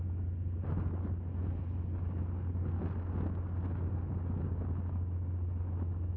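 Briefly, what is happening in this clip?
Steady low engine drone of a bulk carrier moving slowly into a canal lock.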